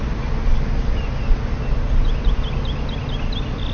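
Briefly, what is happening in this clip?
A songbird sings repeated phrases of quick chirps, several times over, above a low rumble that swells and fades in gusts.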